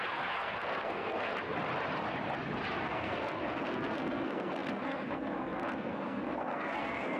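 A Red Arrows BAE Hawk T1 jet passing low, its Adour turbofan making a loud, steady rushing roar.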